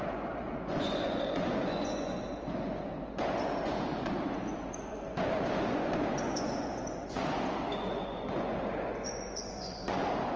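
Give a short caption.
A padel rally.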